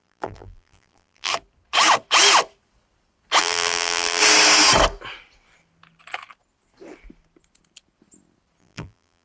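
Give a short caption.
Cordless drill-driver driving screws through metal corner brackets into wooden frame boards, in several short and longer runs.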